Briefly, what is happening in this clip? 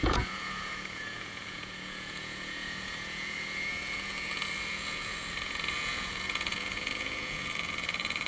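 Sport motorcycle engine running under way, its pitch rising as it revs up through the gears.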